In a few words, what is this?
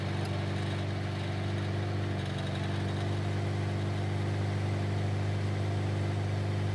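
car engine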